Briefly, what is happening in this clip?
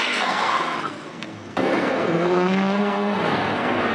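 Drift cars sliding through corners, engines revving high and dropping again and again while the tyres squeal.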